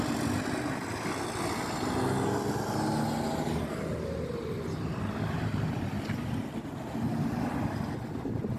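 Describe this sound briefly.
Road traffic going by close at hand.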